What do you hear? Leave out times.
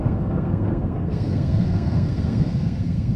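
Falcon 9 first stage's nine Merlin engines at full thrust during ascent, a deep, noisy rumble that grows steadily louder.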